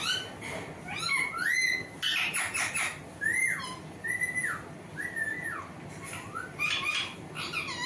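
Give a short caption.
Alexandrine parakeet calling.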